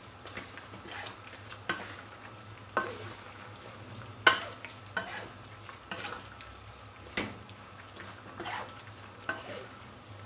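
Wooden spatula stirring vegetables in a wok, with short scrapes and knocks against the pan about once a second over a faint sizzle of frying. A low steady hum runs underneath.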